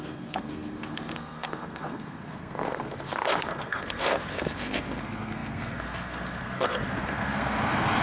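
Airedale terrier puppies' paws scuffling and clicking on concrete paving, with a cluster of louder knocks about three seconds in. In the last few seconds a passing car's tyre noise swells to a peak.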